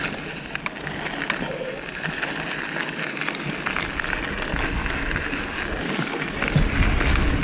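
Trek mountain bike rolling over a sandy, rocky trail: tyres crackling on gravel, with many small rattling clicks from the bike. Wind on the microphone comes in as a strong low rumble near the end as speed picks up.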